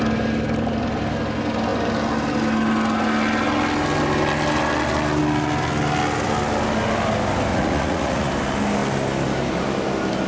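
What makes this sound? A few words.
helicopter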